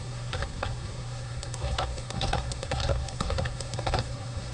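Computer keyboard being typed on: irregular key clicks, some in quick pairs, over a steady low hum.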